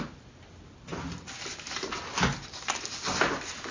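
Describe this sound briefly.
A dog scampering after a golf ball on a hard floor.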